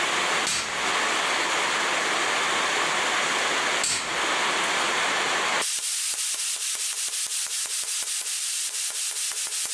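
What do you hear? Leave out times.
Steel dies and tool parts clink as they are set into a blacksmith's guillotine tool on the anvil, a scatter of sharp metallic clicks.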